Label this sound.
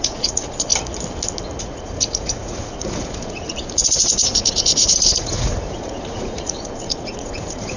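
goldfinch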